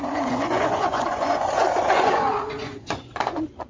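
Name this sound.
child voice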